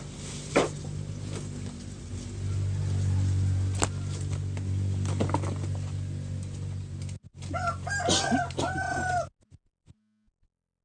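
A rooster crowing near the end, several arched calls that stop abruptly. Before it there is a steady low hum and a few sharp knocks as dry coconut husks are handled.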